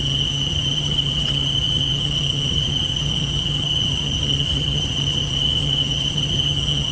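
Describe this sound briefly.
Night-time chorus of crickets.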